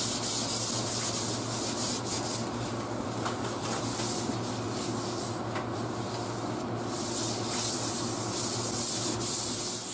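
A tack cloth wiped lightly by hand over a primed fiberglass bumper, a faint, soft rubbing, to pick up the last specks of dust before spraying. A faint steady hum lies underneath.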